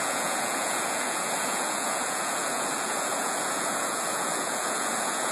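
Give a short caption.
River rapids: fast, high water rushing over rocks in a steady, unbroken roar.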